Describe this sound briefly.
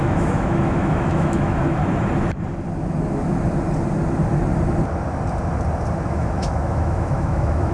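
Steady cabin drone of a Boeing 737-800 in cruise, heard from a window seat near the engine: CFM56 turbofan hum and airflow noise with a constant low tone. The drone changes character abruptly a few times where the recording is cut.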